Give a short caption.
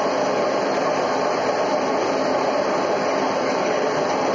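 Electric wire rope hoist running: a steady mechanical rumble from its motor, gearbox and rope drum, unchanging throughout.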